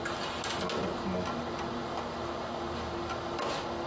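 Steady hum of a DVR safe box's small cooling fans, broken by a few sharp clicks and knocks as a computer mouse and cables are handled at the box, the loudest about half a second in.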